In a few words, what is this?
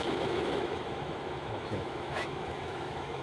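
gas stove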